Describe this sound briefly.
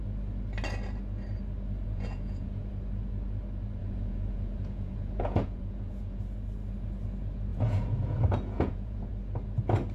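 Sharp metal knocks and clinks as the steel parts of a barber chair's hydraulic lift cylinder are handled, knocked and set down on the workbench.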